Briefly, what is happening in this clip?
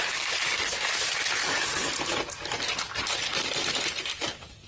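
Small beads pouring out of a plastic piping bag into a glass baking dish of coloured liquid. Scattered clicks and a sharp knock come first.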